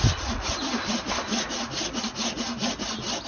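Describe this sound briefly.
Handsaw cutting a notch into a wooden spoon blank.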